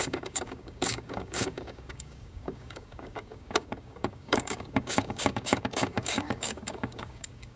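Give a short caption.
A small ratcheting wrench with a Torx bit clicking in quick bursts as the screws holding a mass air flow sensor are backed out. Metal tool handling rattles come between the bursts.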